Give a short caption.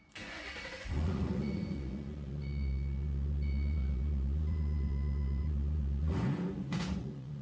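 The car's warning chime beeps several times.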